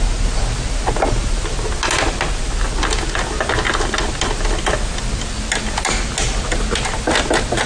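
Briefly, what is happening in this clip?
Irregular clicks and taps of plastic and metal parts, the Singer M1000 sewing machine's needle plate and plastic cover being handled and fitted back into place, with a few small clusters of clicks.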